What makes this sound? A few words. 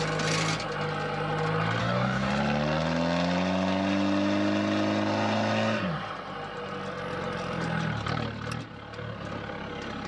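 diesel engine exhaust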